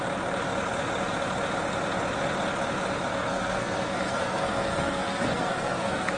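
Fire truck engine idling steadily.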